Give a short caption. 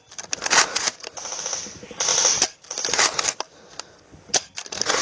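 Bolt-action airsoft sniper rifle being shot and cycled.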